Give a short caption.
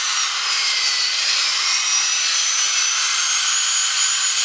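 Electric drill running at high speed with an abrasive sanding wheel rubbing over carved wood: a steady motor whine over the sanding hiss.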